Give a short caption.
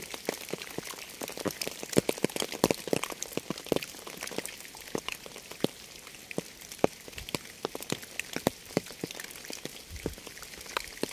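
Rainfall: a steady hiss with many separate drops striking, some louder than others.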